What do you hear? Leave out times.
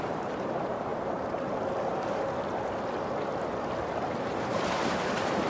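Sea or lake waves washing in.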